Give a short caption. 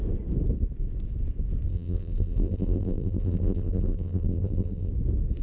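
Wind buffeting the camera microphone: a loud, steady low rumble throughout.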